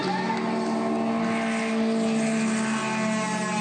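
Live rock band playing loudly through a stadium sound system, recorded from within the crowd: long sustained, distorted notes, with a pitch that bends upward near the start.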